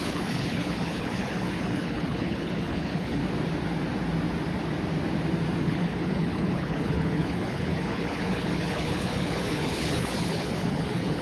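500 Series Shinkansen train pulling out of the station and gathering speed past the platform: a steady rush of wheels and running gear with a low hum underneath.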